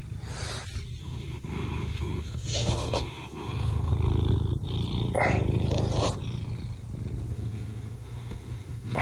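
Tuxedo cat purring as it is stroked, a steady low rumble close to the microphone, with a few brief breathy noises over it. The purring is the sign of a contented cat.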